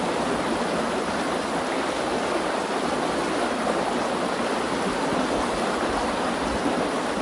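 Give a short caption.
Steady rushing of running water.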